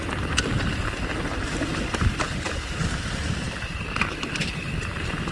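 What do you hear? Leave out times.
Mountain bike ridden over a rough trail: wind rumbling on the bike-mounted microphone, with tyre noise and scattered clicks and rattles from the bike over stones and roots.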